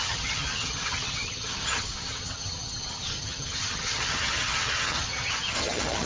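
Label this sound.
insects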